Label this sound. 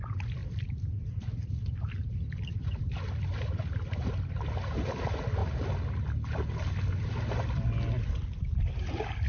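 footsteps in water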